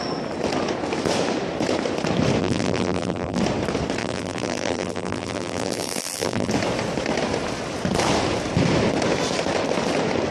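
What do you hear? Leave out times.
Fireworks and firecrackers going off in a dense, continuous crackle of bangs and pops.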